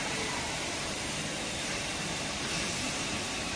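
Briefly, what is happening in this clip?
A 3 kW fiber laser cutting machine cutting steel plate.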